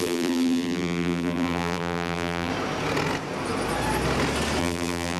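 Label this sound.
tractor engine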